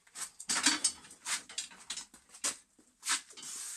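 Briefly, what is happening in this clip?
A heavy wooden log round being carried in and walked on its edge across a workshop floor: irregular knocks, thuds and scrapes of wood, with grunts and hard breathing from the effort of moving it.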